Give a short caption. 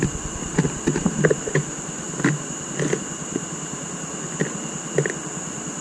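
Blue tits and a great tit landing and moving about inside a wooden feeder full of sunflower seeds.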